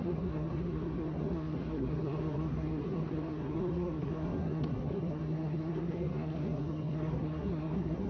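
Steady low machine hum with a faint hiss under it, unchanging throughout; one faint click about four and a half seconds in.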